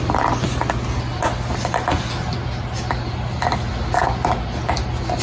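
A puppy playing with a rubber spiky ball in a wire playpen: scattered knocks, rattles and scuffs of the toy, paws and the wire bars, with a few brief louder bits about half a second in and again near the middle.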